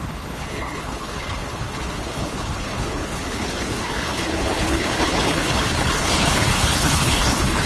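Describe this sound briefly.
East Midlands Trains Class 158 diesel multiple unit running over the level crossing.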